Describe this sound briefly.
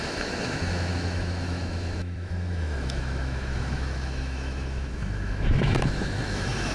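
Surf breaking and washing up the sand, with wind on the microphone making a steady low rumble.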